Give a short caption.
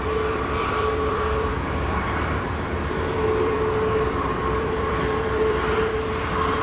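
Amtrak passenger train rounding a tight curve, its wheel flanges squealing on the rail in several steady high tones over a low locomotive rumble.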